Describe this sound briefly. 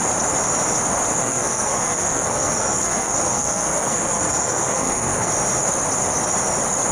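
Evening chorus of insects, a steady high shrill trill, over a dense lower chorus of frogs; it runs on without change.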